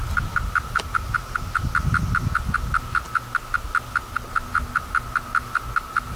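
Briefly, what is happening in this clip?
17-year periodical cicadas calling.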